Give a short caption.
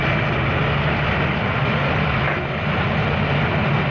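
Hitachi 310 crawler excavator's diesel engine running steadily under load while the machine digs and swings through broken rock.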